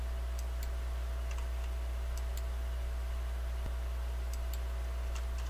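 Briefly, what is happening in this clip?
Computer mouse clicking during screen recording.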